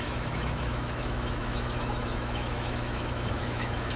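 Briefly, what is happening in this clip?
Steady low hum with a constant hiss, with no clear guitar notes.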